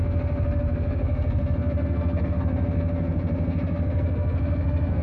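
A boat's engine running steadily underway, heard from on board: a constant drone with a fast, even throb.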